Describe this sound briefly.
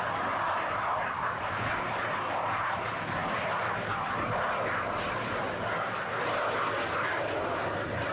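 Loud, steady jet noise from a CF-18 Hornet's twin General Electric F404 turbofan engines as the fighter flies overhead in a display.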